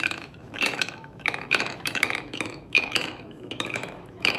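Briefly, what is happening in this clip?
Glass marbles clicking and clinking against the wooden track pieces of a homemade marble run.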